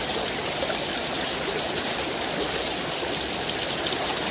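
Small river flowing, a steady, even rush of water.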